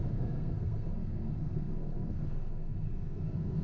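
CAT 973C track loader's diesel engine running as the machine travels, heard from inside the cab: a loud, steady low rumble.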